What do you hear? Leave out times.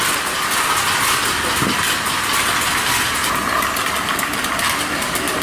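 Meccano-built 0-4-0 model locomotive, powered by an original Märklin 12 V DC motor, running on metal track with three wagons: a steady rolling, whirring hiss with many small clicks of wheels on the rails.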